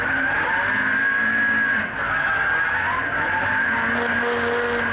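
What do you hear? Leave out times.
The turbocharged SR20DET four-cylinder of a Nissan 180SX drift car running hard, heard from inside the cabin, with its rear tyres squealing through a slide.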